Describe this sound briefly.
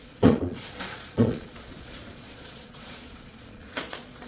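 Clear plastic film crinkling and rustling as a log of biscuit mixture is wrapped and shaped by hand.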